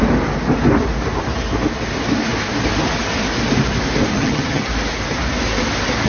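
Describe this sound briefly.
Fast-flowing floodwater rushing along a street in heavy rain.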